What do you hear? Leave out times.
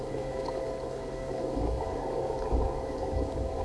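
Water sloshing and slapping against a fishing kayak's hull, muffled, with scattered knocks and thumps on the kayak.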